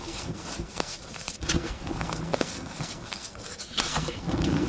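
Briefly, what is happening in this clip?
Hands crushing and crumbling clumps of packed baking soda.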